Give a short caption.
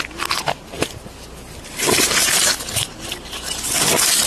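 Foil wrapper of a chocolate surprise egg crinkling and tearing as it is peeled off by hand, mixed with irregular clicks and snaps from handling the plastic toy capsule and the broken chocolate shell.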